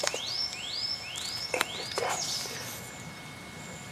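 A bird singing a run of about six short rising whistled notes, two to three a second, which stop about two and a half seconds in. Two soft clicks sound among the notes.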